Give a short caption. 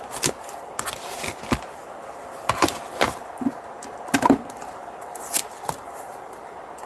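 Scattered clicks, taps and light plastic rustles of stamping supplies being handled: a clear plastic stamp case and a rubber cling stamp on a clear acrylic block.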